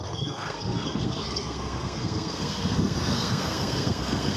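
Steady road noise of a scooter ride: the scooter's engine running with wind buffeting the microphone. Another motorbike passes close by about three and a half seconds in.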